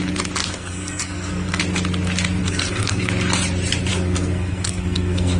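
Soft, fluffy slime being squeezed, stretched and pulled apart by hand, giving a run of small sticky crackles and pops over a steady low hum.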